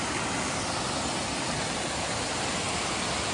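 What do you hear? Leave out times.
Fast-flowing mountain river rushing over rocks and rapids: a steady, unbroken rush of white water.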